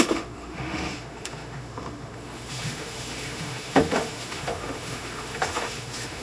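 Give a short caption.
Handling noises around a stainless-steel exam table.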